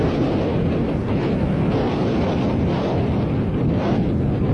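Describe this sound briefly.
Loud, steady rush of wind buffeting the microphone and water surging past the hull of a boat running at speed through choppy sea.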